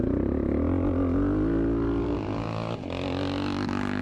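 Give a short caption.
Yamaha HL500's 500cc four-stroke single-cylinder engine pulling as the bike is ridden round a dirt track, its pitch rising and falling with the throttle.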